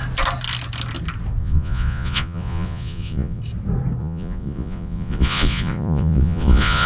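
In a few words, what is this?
ratchet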